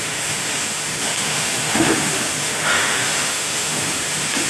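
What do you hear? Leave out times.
Chopped vegetables sizzling as they fry in oil in a metal kadhai, with a wooden spatula stirring them and now and then clicking and scraping against the pan.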